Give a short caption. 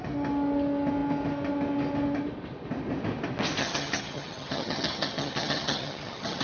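WAP-5 electric locomotive sounding its horn in several blasts.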